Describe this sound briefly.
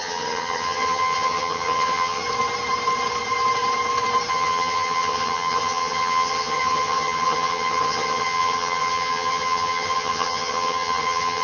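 Electric stand mixer running with a flat beater through thick cookie dough.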